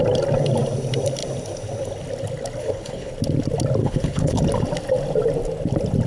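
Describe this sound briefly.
Scuba diver breathing through a Scubapro regulator underwater.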